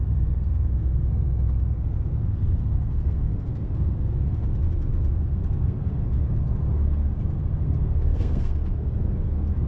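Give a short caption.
Mercedes-Benz truck running on the road, heard from inside the cab: a steady low engine drone with road noise.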